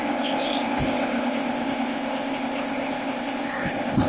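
Steady low hum of an idling vehicle engine. A few short, high bird chirps in the first second, and a brief knock near the end.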